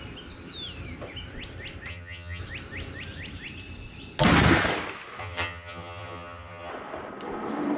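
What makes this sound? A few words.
rifle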